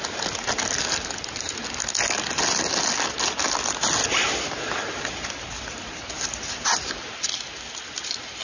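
Rustling and a few short clicks of hands handling a cardboard box of long matches and drawing out a match.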